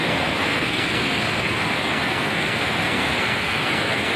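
Muddy floodwater rushing down a hillside in a torrent and pouring over a washed-out road, a loud, steady roar of water.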